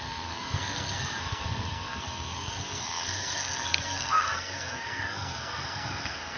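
Wind buffeting the microphone, with an uneven low rumble and a faint wavering hum in the background; a short high chirp sounds about four seconds in.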